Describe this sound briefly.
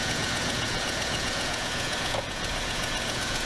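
A 1993 Chevrolet Camaro's LT1 5.7-litre V8 idling steadily while it warms up, its thermostat not yet open.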